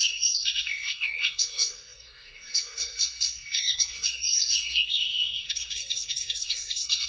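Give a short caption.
Icterine warbler singing: rapid, varied high notes run together in four long stretches, with short breaks between them.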